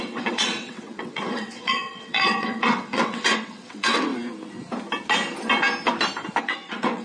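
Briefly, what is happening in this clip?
Iron implement parts being stacked onto a motorcycle's carrier, clanking and clinking against each other and the metal frame in irregular knocks, some of which ring briefly.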